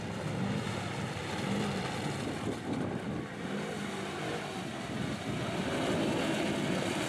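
Polaris Ranger side-by-side's engine running hard under load as it churns through a mud bog, the engine note rising and falling with the throttle and loudest past the middle.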